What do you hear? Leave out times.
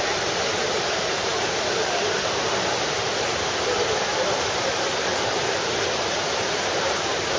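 Trevi Fountain water cascading over its carved rocks into the basin: a steady, loud rushing splash, with indistinct voices underneath.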